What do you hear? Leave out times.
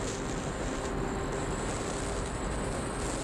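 Loud, steady rush of air over an RC motor glider, heard through its onboard camera's microphone, with the thin high whine of its motor wavering up and down in pitch.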